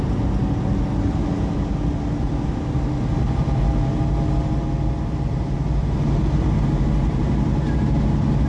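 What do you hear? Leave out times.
Semi-truck's diesel engine running under load inside the cab as the tractor-trailer climbs an on-ramp, with a steady low hum and road noise.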